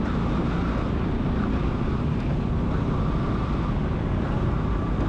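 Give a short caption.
Motorcycle running at road speed, its engine hum under steady wind rush on the microphone and tyre noise.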